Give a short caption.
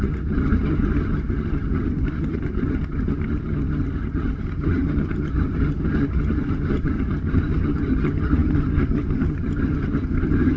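Polaris RZR 570 side-by-side's single-cylinder four-stroke engine running at a steady pace while driving along a dirt trail.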